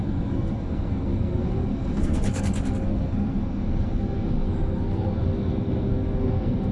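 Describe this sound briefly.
Bus engine and tyre noise heard from inside the passenger cabin, a steady drone with low engine tones. Several brief hisses cut through it.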